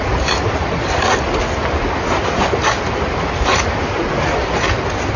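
Small hand shovel scraping and scooping crusty, icy snow: six or so short, sharp scrapes at uneven intervals, roughly one a second.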